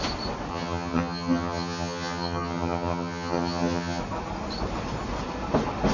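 Hiroshima Electric Railway 570-type streetcar No. 582 running along street track: a low steady rumble with paired clacks of its wheels over rail joints, three pairs about two seconds apart. A steady high tone comes in near the end.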